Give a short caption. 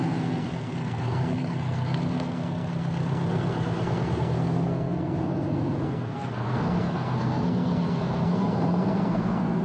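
The Walter RDUL truck's engine running under load as the truck is driven.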